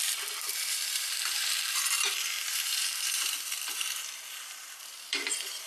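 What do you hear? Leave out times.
Beaten egg sizzling in a small oiled rectangular egg-roll (gyeran-mari) pan, in several stretches that start and stop abruptly. A few sharp clicks break in.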